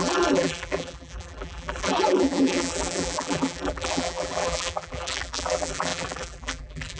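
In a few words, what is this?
zipper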